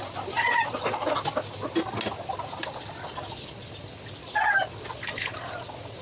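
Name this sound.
chicken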